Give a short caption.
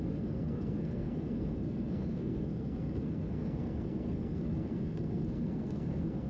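Airbus A320 jet engines at takeoff thrust during the takeoff roll, heard inside the cabin over the wing as a steady, loud, deep rumble, mixed with the rumble of the wheels on the runway.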